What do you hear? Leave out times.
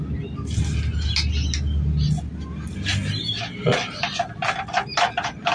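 Plastic clicks and taps from a Rule Lo Pro bilge pump being handled as its housing and outlet barb are fitted together.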